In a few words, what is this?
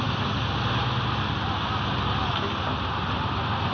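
dump truck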